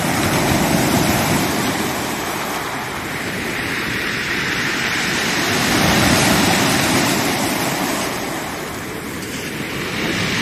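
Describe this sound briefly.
Rough post-storm Black Sea surf breaking onto a pebble beach and washing up the shore.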